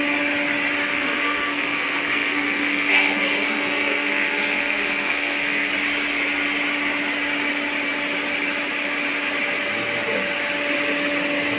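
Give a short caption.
Steady electrical hum with a held whining tone inside an LVS-86 tram car's passenger cabin.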